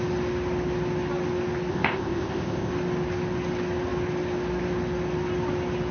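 Steady machinery drone with a constant mid-pitched hum and a faint high whine; a single sharp knock about one and a half seconds in.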